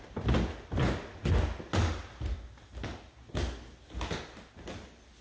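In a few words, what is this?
footsteps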